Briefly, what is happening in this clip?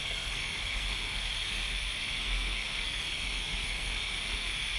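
Heavy wind rushing over a car-roof-mounted GoPro's microphone at road speed: a loud, steady noise.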